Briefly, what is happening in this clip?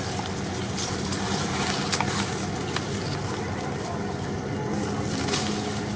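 Irregular rustling and crackling of leaves and twigs as macaques move through the branches and over dry leaf litter, over a steady outdoor hiss, with the crackles bunched in a few short spells.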